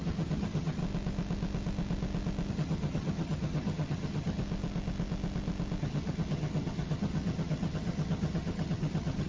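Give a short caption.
Steady low hum that holds unchanged throughout, with nothing else heard: noise on the soundtrack of an old camcorder tape rather than a sound of the scene.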